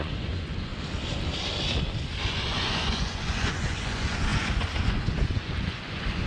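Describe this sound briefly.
Wind buffeting the microphone of a skier moving downhill, with the hiss and scrape of skis sliding and turning on hard-packed groomed snow, swelling several times.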